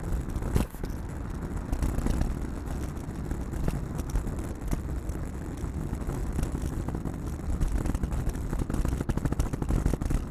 Av du Parc, Montréal, QC, Canada - USA Luggage Bag Drag 2
Recorded as part of the 'Put The Needle On The Record' project by Laurence Colbert in 2019.
Montréal, Québec, Canada, 18 September, 15:39